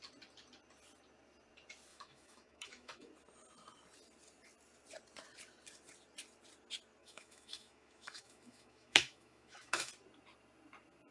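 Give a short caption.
Trading cards and their packs being handled: scattered light clicks and rustles.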